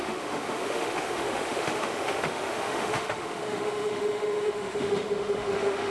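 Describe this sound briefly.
Ichibata Electric Railway 2100 series electric train approaching and passing close by, growing louder, with its wheels clacking over rail joints several times.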